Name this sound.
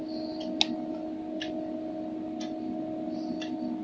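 clock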